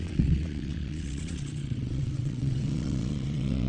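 An engine running steadily, a low even hum, with a brief click near the start.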